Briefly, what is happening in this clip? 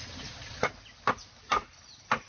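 Wood being chopped with a blade.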